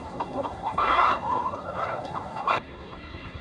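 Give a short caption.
A large flock of caged laying hens clucking and calling over one another, many birds at once.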